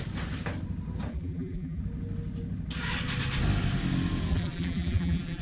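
A short clunk right at the start, then the Can-Am Maverick X3 side-by-side's turbocharged three-cylinder engine starts about two and a half seconds in and keeps running.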